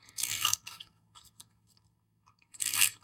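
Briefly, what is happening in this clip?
Paper and photo prints being handled at a desk: a click.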